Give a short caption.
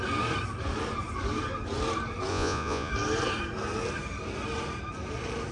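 A truck doing a burnout: its tires squeal steadily over the running engine, the sound pulsing in a quick, even rhythm.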